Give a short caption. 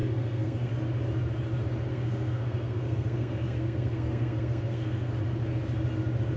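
A steady low hum that holds level and pitch throughout, with no separate knocks or changes.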